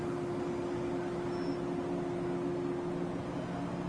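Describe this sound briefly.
JR 115-series electric train's onboard equipment running with a steady hum and a strong constant tone while the train stands.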